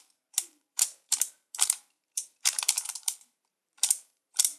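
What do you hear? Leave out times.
A Pyraminx puzzle being speedsolved, its plastic pieces clicking and clacking in rapid bursts of turns with short pauses between them.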